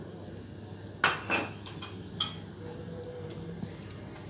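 Metal spoon clinking against a steel cooking pot: a sharp clink about a second in, then a couple of lighter clinks.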